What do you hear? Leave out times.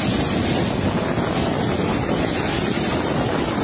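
Flash-flood surge of muddy, foaming water rushing across a dry riverbed, a steady wash of noise mixed with wind on the microphone.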